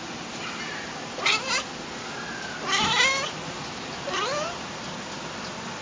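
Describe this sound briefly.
Domestic cat giving a few short, rising meows while fixed on a fly it cannot reach through the window glass.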